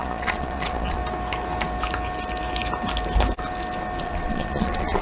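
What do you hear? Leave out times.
A Keeshond dog chewing and licking food, a run of small irregular wet clicks and smacks with a few louder ones, over a steady faint electrical whine.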